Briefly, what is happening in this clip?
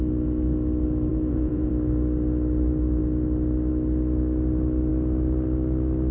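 Kawasaki Ninja 400's parallel-twin engine through an Akrapovic carbon slip-on exhaust without its dB killer.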